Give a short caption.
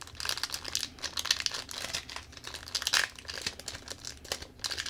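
Hockey card pack wrapper being torn open and crinkled by hand.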